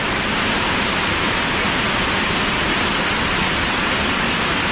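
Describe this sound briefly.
Heavy tropical rain pouring down in a steady, dense hiss.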